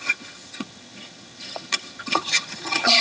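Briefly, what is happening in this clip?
Hands squishing and gathering sticky homemade flour-and-dish-soap slime, with a few sharp clicks and taps.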